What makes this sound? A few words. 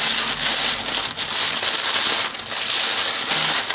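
tissue paper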